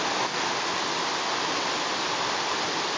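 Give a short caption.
Whitewater rapids of the Sioux River rushing steadily over rocks.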